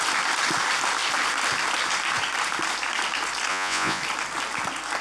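Church congregation applauding, the clapping slowly dying away toward the end.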